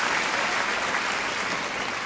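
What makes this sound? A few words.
applause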